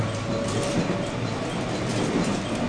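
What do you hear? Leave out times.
JR West 221 series electric train running, heard from on board: a steady rumble with scattered rail clicks and a motor-and-gear whine.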